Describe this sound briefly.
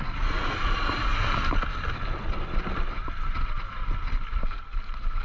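Talaria Sting electric dirt bike ridden over a rocky dirt trail: steady riding noise with many small knocks and rattles from the bumps and gravel, over a low wind rumble on the microphone.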